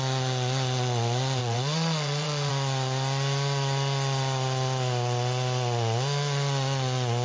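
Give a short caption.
Two-stroke chainsaw running at high revs and cutting through wood, its pitch wavering as the chain bites.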